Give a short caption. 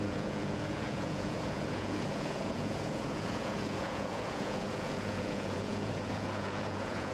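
Marine Corps UH-1 Huey and AH-1 Cobra helicopters hovering and moving low close by: loud, steady rotor and turbine noise.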